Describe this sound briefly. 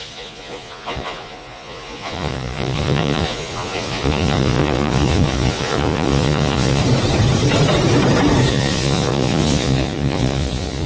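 JR Central 313 series electric train passing close by, its wheels clacking over rail joints in repeated beats over a steady rumble.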